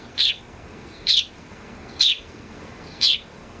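A young hand-raised sparrow chirping: four short, high chirps about a second apart. The family takes its calling as asking to be fed.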